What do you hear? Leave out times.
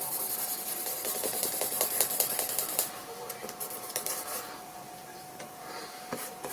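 Pencil scratching and rubbing on sketchbook paper in quick back-and-forth strokes.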